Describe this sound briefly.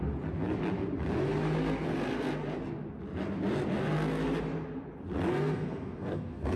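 Monster truck's supercharged V8 revving hard in repeated bursts, its note rising and falling, heard from high in the arena stands.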